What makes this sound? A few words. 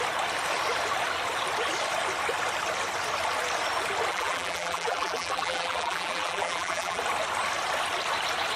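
stream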